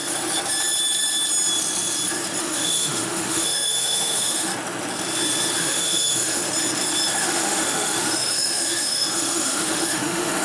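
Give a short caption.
Bandsaw running steadily, its half-inch blade cutting a series of short, parallel relief cuts into a softwood block. The machine's steady hum carries throughout, with a few brief dips in loudness between cuts.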